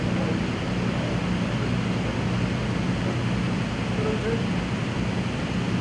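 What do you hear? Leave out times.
Steady rushing background noise with a low hum underneath, unbroken and with no distinct events.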